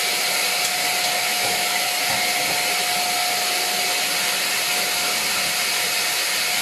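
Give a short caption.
Vacuum cleaner running steadily with a constant whine, its hose nozzle being drawn over fabric curtains.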